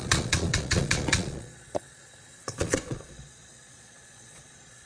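Metal clattering against a steel cooking pot as dried fish pieces are tipped in from a steel colander: a quick run of about eight sharp knocks in the first second and a half, then a single knock and a short cluster of knocks about three seconds in.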